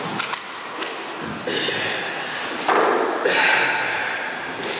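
Handling noise from an electrical cord and light bulb being moved and set down on a wooden floor: rustling and knocks, with a sudden louder noise about three seconds in.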